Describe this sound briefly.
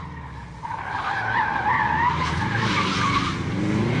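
Subaru Impreza GT's turbocharged flat-four engine revving hard, its pitch rising and falling over and over through gear changes and lifts. The tyres squeal and scrabble in repeated bursts as the car slides sideways through tight corners on dusty tarmac.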